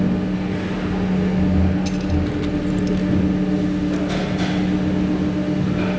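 Steady hum of factory machinery, with a few faint light clicks of small plastic parts being handled.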